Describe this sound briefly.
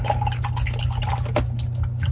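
Paintbrush rinsed in a jar of water.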